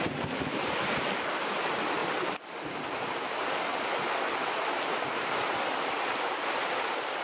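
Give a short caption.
Heavy tropical downpour: a steady, dense rush of rain falling on the forest floor and on a tarp overhead.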